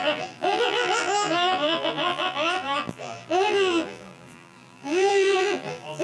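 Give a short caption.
A toddler laughing very hard, in repeated fits of rapid high-pitched ha-ha-ha pulses with short breaths between bouts.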